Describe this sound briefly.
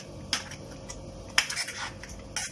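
A spoon stirring a thick chana dal, jaggery and coconut filling in a metal pan, with irregular scrapes and taps against the pan as the mixture is cooked down until it thickens.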